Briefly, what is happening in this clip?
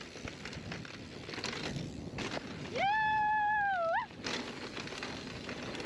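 Mountain bike descending a rough, rocky trail: tyres rolling over rock and dirt with the bike rattling and knocking, and wind rushing on the microphone.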